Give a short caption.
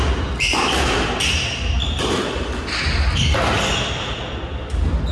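A squash rally.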